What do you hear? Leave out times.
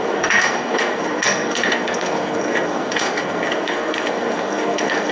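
Light, irregular metallic clinks and ticks as a chrome distributor hold-down clamp and its bolt are fitted and threaded in by hand.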